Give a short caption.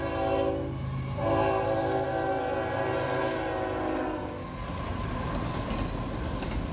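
Freight train's multi-chime air horn sounding over the rumble of the approaching lead diesel locomotive, NS 8103.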